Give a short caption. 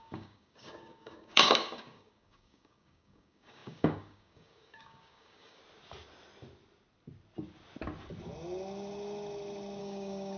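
A few sharp clinks and knocks as tools and clay pieces are handled around a stopped electric pottery wheel.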